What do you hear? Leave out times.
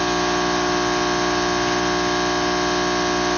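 Steady electric motor hum of an aquarium pump, a buzz of several fixed tones over a faint hiss that does not change.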